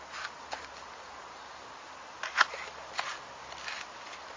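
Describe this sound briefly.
Richard Kapeller survival knife chopping a carrot on a wooden board.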